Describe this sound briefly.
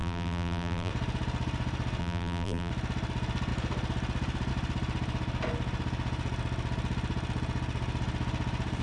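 Woodland Mills HM130max sawmill's gas engine running steadily, with a few sharp clanks.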